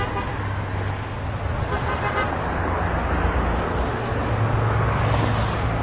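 Steady road traffic noise from cars running past on a busy multi-lane road. Two faint short tones sound over it, near the start and about one and a half seconds in.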